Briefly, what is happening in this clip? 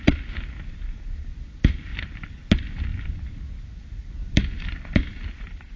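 Fireworks display.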